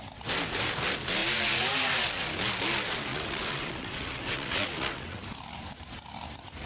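Monster truck engine revving hard, its pitch rising and falling again and again. It eases off briefly about two-thirds through, then revs up again near the end.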